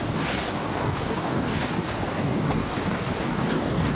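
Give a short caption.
Wind buffeting the microphone over the steady rush and splash of water around a surfski moving fast through choppy sea.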